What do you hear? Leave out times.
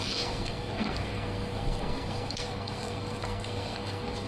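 A hand mixing and mashing rice on a stainless steel plate: soft squishes of the rice with scattered light clicks and scrapes of fingers against the metal, over a steady low hum.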